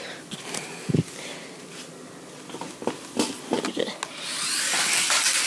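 Air Hogs Hyperactives remote-control stunt car running on a concrete floor: scattered knocks and clatter from its wheels and body, a dull thump about half a second in, and the whirring hiss of its small electric motor building in the last second and a half.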